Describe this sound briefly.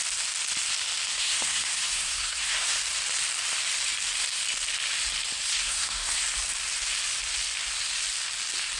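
Smoked moose meat frying in a cast iron pan over a campfire: a steady sizzle with scattered pops and crackles.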